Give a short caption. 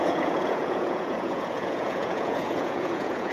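A 7 1/2 inch gauge ride-on miniature train running along its track, heard from one of its cars.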